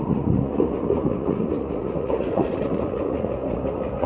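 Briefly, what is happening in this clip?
Narrow-gauge steam train running, heard from one of its carriages: a steady rumble of wheels on the track with frequent short clicks.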